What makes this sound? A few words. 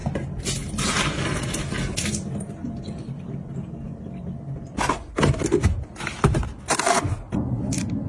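fizzing foam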